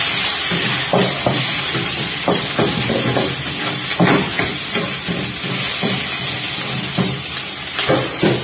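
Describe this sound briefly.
Wooden spatula scraping and knocking against a wok as ginger strips are stir-fried, in irregular light taps over a steady faint hiss.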